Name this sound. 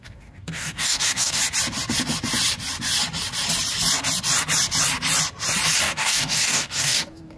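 hand sanding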